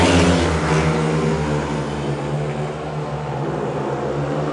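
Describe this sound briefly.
Speedway motorcycles, 500 cc single-cylinder methanol-fuelled engines, racing together round the track in a steady multi-engine drone.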